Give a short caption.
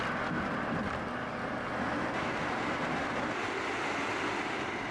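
Car driving on a motorway, heard from inside the cabin: a steady low engine hum under continuous tyre and road noise.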